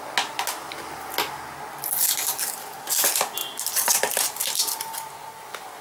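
Fingernails picking and scratching at a sticker seal on a small box to peel it off: scattered light clicks and a few short scratchy rasps.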